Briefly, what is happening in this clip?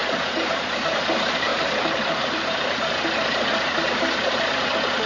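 Borewell drilling rig running steadily while water blown up out of the casing gushes and splashes: the new bore has struck water.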